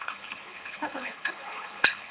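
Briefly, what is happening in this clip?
Tomato-onion masala frying in oil and sizzling in a metal pot, while a metal spatula stirs and clicks sharply against the pot several times.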